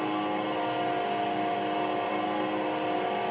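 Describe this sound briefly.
Black metal.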